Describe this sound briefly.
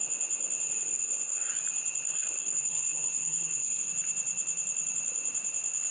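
Night insects chirring steadily.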